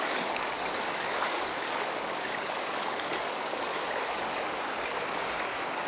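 Shallow river current running over stones, a steady rushing of water.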